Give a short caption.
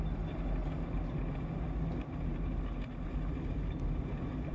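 Race truck engine running, heard from inside the cab, with a steady hum and rattle.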